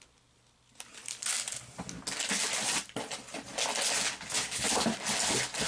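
Snack wrappers and packaging rustling and crinkling as someone digs through a box of snacks by hand, with many quick crackles. It starts about half a second in, after a brief near-silence.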